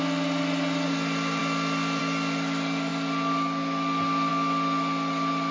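Flsun S1 3D printer's cooling fan running loud and steady, a whine of several held tones over an airy hiss, with a higher tone joining about halfway through.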